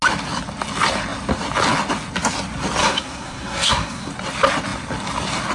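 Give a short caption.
Young cassava leaves being rubbed and kneaded by hand with a little salt against a wet plastic basin to soften them.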